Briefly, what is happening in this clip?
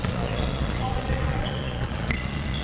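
Indoor basketball game in a large, echoing gym: a ball bouncing on the hardwood floor, with footsteps and players' indistinct voices.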